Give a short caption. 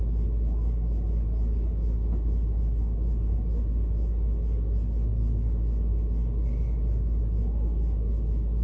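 Paintbrush strokes scratching lightly on the bare wood of a small wooden birdhouse, over a steady low hum.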